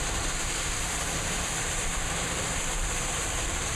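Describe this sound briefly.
Pressure-washer jet spraying water onto a flat roof surface, a steady hiss, as it blasts loose debris and dust off a ponded area.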